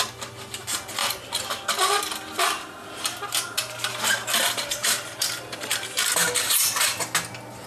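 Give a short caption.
Harley Sportster exhaust pipes, heat shields and a hose clamp being handled: irregular metal clinks and clanks as the clamp and shields knock against the pipes, over a steady low hum.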